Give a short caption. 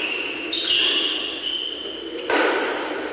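Doubles badminton rally.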